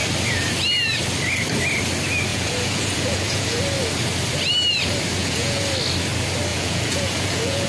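Wild birds calling faintly: a high, arching double chirp twice, about four seconds apart, with a few small chirps and a string of soft, low hooting notes over a faint steady low hum.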